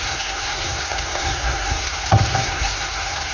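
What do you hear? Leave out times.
Sliced onions sizzling in hot oil in a pot, being fried until golden and stirred with a wooden spatula.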